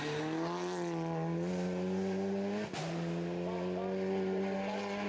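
Audi RS3 TCR race car's turbocharged 2.0-litre four-cylinder engine under full throttle accelerating out of a hairpin. The pitch rises steadily, breaks off briefly about three seconds in with a sharp crack at an upshift, then rises again.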